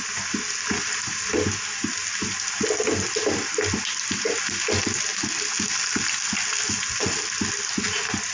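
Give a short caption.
Battered cauliflower pakoras deep-frying in hot oil with a steady sizzle. Many quick clicks and scrapes come from a metal spatula turning them against the pan.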